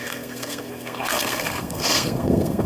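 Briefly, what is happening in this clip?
Small flounder being unhooked by hand, with a few sharp clicks and rattles of the hook and lure.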